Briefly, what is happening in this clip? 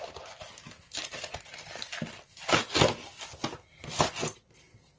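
A Pokémon TCG blister pack being torn open: plastic crinkling and card tearing in short, irregular bursts.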